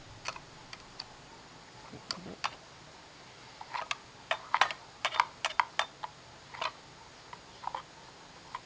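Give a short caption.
Light metallic clinks, taps and clicks of tools and small metal parts being handled while a chainsaw is worked on. They come irregularly.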